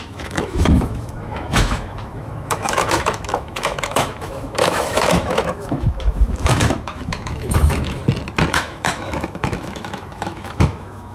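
Handling noise: irregular hard clicks, taps and knocks from objects being picked up and moved, some in quick clusters, with a few sharper clacks.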